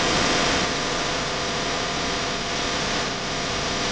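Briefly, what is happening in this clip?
Steady hiss of a car's cabin while driving slowly, with a faint steady hum running through it.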